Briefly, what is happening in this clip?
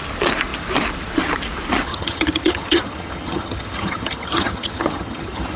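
A horse biting off and chewing a carrot.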